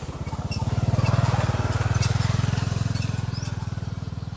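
A small engine running nearby, its rapid low beat swelling to a peak a second or two in and then fading, as if it passes by. Faint bird chirps sound above it.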